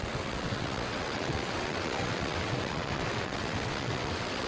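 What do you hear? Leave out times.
Steady rushing noise of wind gusting on the microphone over turbulent water moving in a canal lock chamber as it empties.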